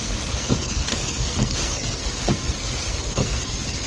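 Heavy hurricane rain pelting a moving car's windshield and roof, heard from inside the cabin as a dense, steady hiss, with a soft regular thud about twice a second.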